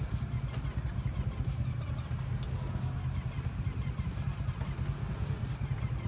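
Harley-Davidson V-twin motorcycle engine idling, a steady low rumble with quick, even pulses.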